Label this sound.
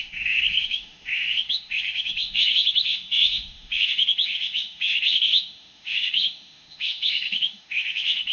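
songbird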